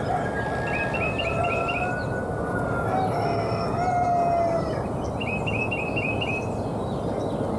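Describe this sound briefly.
Several birds calling.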